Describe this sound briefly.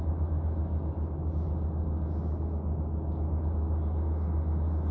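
Heavy truck's diesel engine running, heard from inside the cab while driving. The engine note dips briefly.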